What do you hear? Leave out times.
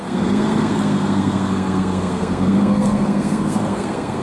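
THW heavy diesel trucks of a convoy driving past, engines running.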